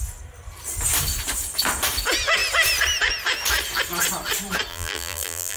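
Scuffs, taps and sandal slaps on a concrete floor as people dodge and shuffle around a swinging straw broom. About two seconds in comes a quick run of high, squeaky notes, about six a second, lasting just over a second.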